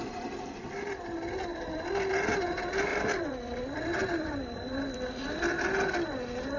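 Electric drivetrain of a 1/10-scale RC rock crawler (MST CFX-W with a 550 brushed motor) whining as it crawls over rock, its pitch rising and falling about once a second with the throttle.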